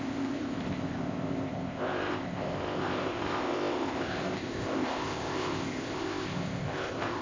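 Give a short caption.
Motocross motorcycle engine heard from on board while riding a dirt track, revving up and down in repeated rising and falling sweeps as the rider works the throttle and gears.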